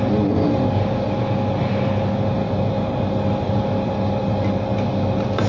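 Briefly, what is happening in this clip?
Steady electrical hum from a La Marzocco Linea Classic espresso machine while its coffee boiler heats up to the newly set temperature.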